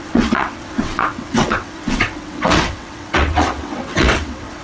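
Irregular knocks and clicks of someone moving about the narrowboat's wooden fit-out, footfalls on the boards and light bumps against the woodwork, several a second. A faint steady hum runs underneath.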